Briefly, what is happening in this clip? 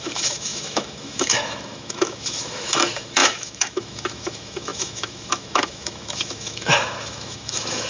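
Irregular metal clicks and clacks of a hand tool working a clamp off a coolant hose at a throttle body.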